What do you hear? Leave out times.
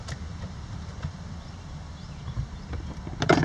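Scattered small clicks and taps of a steering-wheel retaining nut and washer and plastic wiring connectors being handled on a car's steering column.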